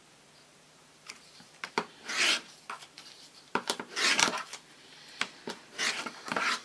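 Rotary cutter rolling through fabric on a cutting mat in several short cutting strokes, with light clicks between them.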